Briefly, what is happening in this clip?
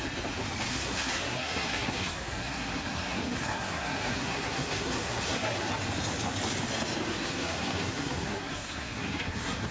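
Double-stack container well cars of a long freight train rolling past, their wheels running and clattering steadily on the rails. A faint high wheel squeal comes through at times.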